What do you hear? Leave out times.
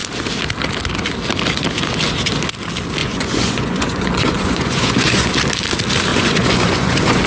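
Continual irregular crackling and rustling of rotten wood and bark being broken off a decaying stump and gathered by hand.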